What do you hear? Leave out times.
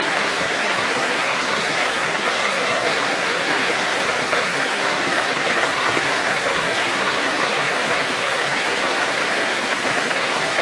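Small waterfall cascading down a rock face in a forest stream: a steady rush of falling water.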